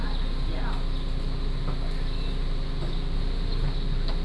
樂合里, Yuli Township - In front of the convenience store
In front of the convenience store, Birds singing, Traffic Sound
Hualien County, Taiwan, 9 October, ~07:00